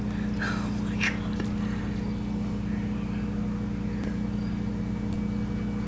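Steady low mechanical hum with several fixed tones. Two short scratchy sounds come about half a second in, and a few faint ticks follow later.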